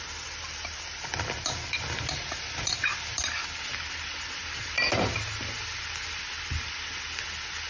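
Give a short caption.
Sliced mushrooms dropped into a hot metal kadai of frying spice masala, which sizzles quietly throughout.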